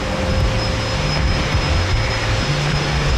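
Jet engines of an arriving Boeing 737 MAX 8, CFM LEAP-1B turbofans, running with a steady low rumble and a faint high whine.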